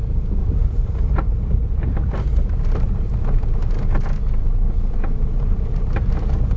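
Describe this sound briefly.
Car cabin noise while driving slowly over a broken, rough road: a steady low rumble from the engine and tyres, with frequent short knocks and rattles as the car goes over the bumps.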